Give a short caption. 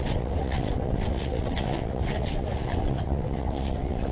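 Wind on the microphone of a camera mounted on a hand-carried hang glider.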